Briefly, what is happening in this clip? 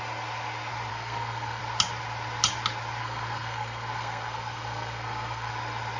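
TronXY P802 3D printer humming steadily with its fans running, with several sharp clicks of its menu buttons.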